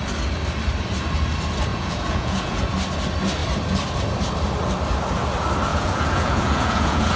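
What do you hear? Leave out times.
Freight cars rolling slowly past on wet rail with their brakes applied.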